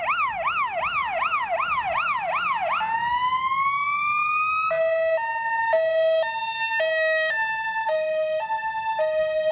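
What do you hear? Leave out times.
A siren heard faintly under steady road traffic noise.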